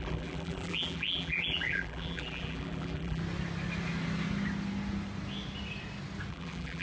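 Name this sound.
bulbul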